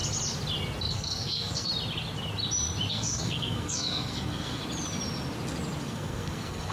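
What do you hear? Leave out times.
Birds chirping and calling: a busy mix of quick chirps and short down-slurred whistled notes, repeated again and again, over a faint low background rumble.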